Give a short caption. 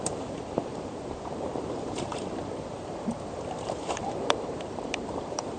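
Footsteps through wet, waterlogged grass and brush, over a steady hiss of wind and rain, with scattered sharp ticks.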